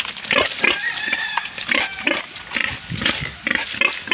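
Pig grunting repeatedly in short grunts, about three a second, as it comes up close.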